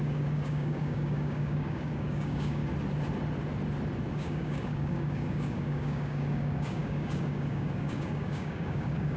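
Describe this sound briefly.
Tatra KT8D5 articulated tram running along the line.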